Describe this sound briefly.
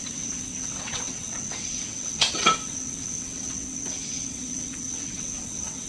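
Plaster investment mold being chipped and broken off a cast aluminum piece with a metal tool: a quick run of five sharp knocks, scattered lighter knocks.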